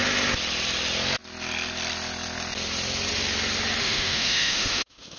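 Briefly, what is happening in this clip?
Brush cutter engine running with a metal cutting blade slashing through grass and weeds, its pitch wavering up and down as the blade bites.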